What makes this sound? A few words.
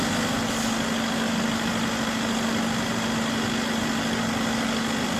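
excavator engine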